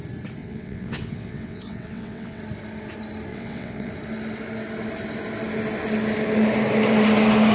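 A motor vehicle's engine drawing closer, its steady hum and road noise growing much louder over the last three seconds. A couple of faint clicks come about one and two seconds in.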